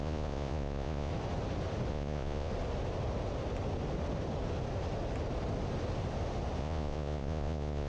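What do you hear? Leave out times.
Steady rush of wind on the microphone and tyre noise from a pickup truck driving on a gravel road, heard from a camera mounted outside on the hood.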